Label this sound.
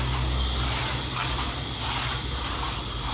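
hand saw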